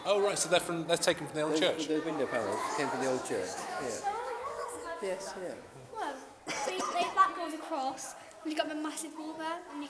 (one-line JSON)
{"title": "Efford Walk Two: Windows in church - Windows in church", "date": "2010-09-24 17:49:00", "latitude": "50.39", "longitude": "-4.11", "altitude": "80", "timezone": "Europe/London"}